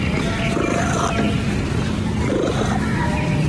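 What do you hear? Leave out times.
Domestic cat purring, close to the microphone.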